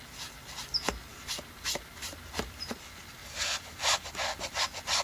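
Magic eraser scrubbing a wet, oxidized tobacco pipe stem: scattered rubbing strokes with a few small clicks, then a quick run of strokes, about four a second, in the last couple of seconds. The scrubbing lifts grime and surface oxidation off the stem.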